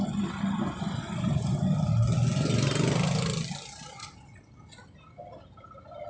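Traffic noise close by: a vehicle's engine and rushing noise swell, then drop away about four seconds in, leaving a faint steady hum.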